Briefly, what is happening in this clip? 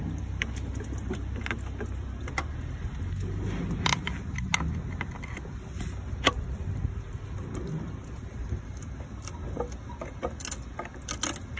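Metal hand tools clinking, tapping and prying against an engine's water pump and housing as the pump is worked loose. The sharp metallic clicks come scattered.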